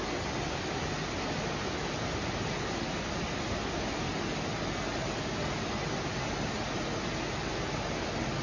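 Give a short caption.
Automatic car wash tunnel machinery running.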